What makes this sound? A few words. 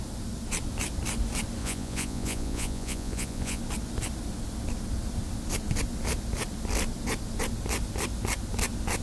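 nail file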